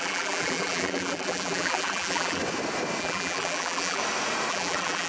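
Jet airliner engines running while the aircraft taxis: a steady rushing noise with thin, high, steady whining tones.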